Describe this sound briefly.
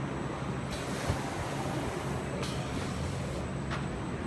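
Honeycomb paperboard lamination line running: a steady mechanical drone of motors, rollers and belt drives over a low hum.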